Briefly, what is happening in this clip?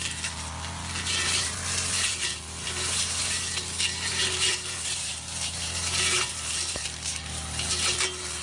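Ogawa backpack brush cutter's small two-stroke engine running at high speed while its blade thrashes through tall grass and brush, with a constant crackle of cut stems and debris.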